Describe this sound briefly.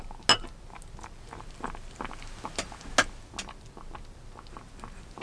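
Glazed ceramic lid of a small donabe clay pot clinking and knocking against the pot as it is lifted off.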